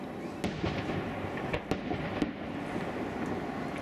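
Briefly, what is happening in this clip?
Aerial fireworks display: shells bursting with bangs over a steady rumble.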